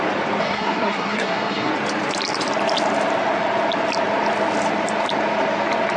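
Small scattered clicks and ticks of a camera being handled while its zoomed lens is focused, over a steady faint background hum.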